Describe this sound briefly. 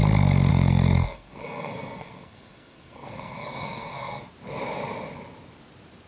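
A person snoring in a steady rhythm.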